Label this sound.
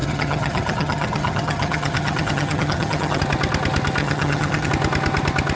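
tractor engine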